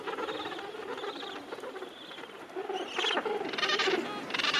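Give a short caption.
Gentoo penguin colony calling: many overlapping squawks and chatter.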